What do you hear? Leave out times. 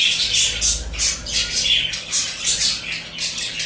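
Caged cockatiel and budgerigar chattering, with rapid high chirps and squawks almost without pause.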